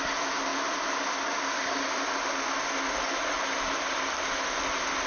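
Steady, even hiss of background noise with a faint low hum underneath, unchanging throughout and with no distinct events.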